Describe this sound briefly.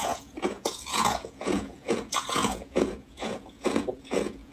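Chunks of freezer frost bitten and chewed.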